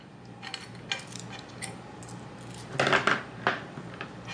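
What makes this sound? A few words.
impact driver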